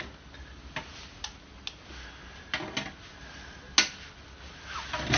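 Scattered light metallic clicks and taps of a spanner and parts being handled at a motorcycle's clutch and primary drive, irregularly spaced, with a sharper click about four seconds in and some rustling near the end.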